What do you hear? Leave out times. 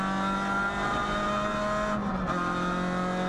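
Peugeot 106 rally car engine, heard from inside the cabin, pulling hard. Its pitch climbs steadily and drops back at each quick upshift.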